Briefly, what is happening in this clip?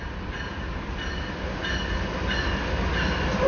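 Union Pacific diesel-hauled double-stack container train approaching, its rumble growing steadily louder.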